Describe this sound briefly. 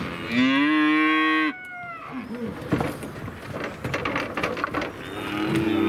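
Cattle mooing.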